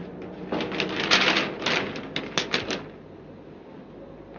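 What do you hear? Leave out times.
A newspaper rustling and crackling as it is handled and opened.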